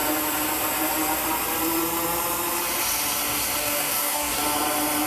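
Lincoln Tomahawk 375 Air plasma cutter cutting into aluminum pipe: a loud, steady hiss of the air-plasma arc with a steady hum under it.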